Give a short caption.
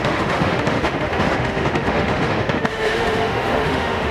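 Amtrak Pacific Surfliner passenger train running at speed: steady wheel-on-rail rumble with wind buffeting the microphone held out of the window.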